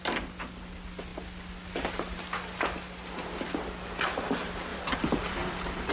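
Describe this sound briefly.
A run of knocks and clunks.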